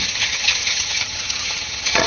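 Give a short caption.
Sliced onions sizzling in oil in a hot stainless steel skillet while a wooden spoon stirs and scrapes them against the pan. The onions are just starting to sweat.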